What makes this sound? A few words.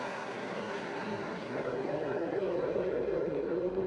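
race car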